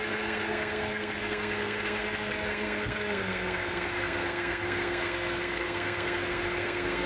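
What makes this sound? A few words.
blender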